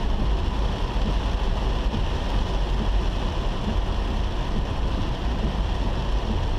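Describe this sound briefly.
Heavy rain falling on a car's windscreen and roof, heard from inside the cabin, over a steady low rumble of the car driving on a wet road.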